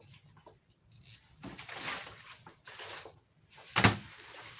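A large sheet of chart paper rustling as it is handled, in two swells about one and a half and two and a half seconds in, then a single sharp thump about three and a half seconds in, the loudest sound.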